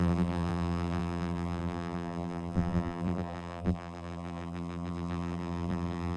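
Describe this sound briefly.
Diesel engine of a Cat D6T XL crawler dozer idling steadily.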